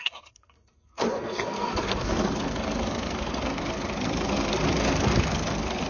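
The three-cylinder diesel engine of a New Holland (Fiat) 480 Special tractor being cranked over by its starter, loud and steady for about five seconds. It begins abruptly about a second in and stops near the end.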